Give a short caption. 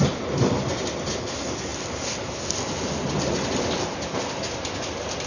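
Passenger train running, heard from inside the carriage: a steady rumble and rattle of the wheels on the track.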